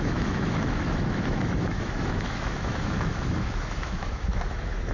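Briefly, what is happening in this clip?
Car driving over a rough dirt track, heard from a camera mounted on the outside of the body: a steady rumble of engine and tyres with wind buffeting the microphone.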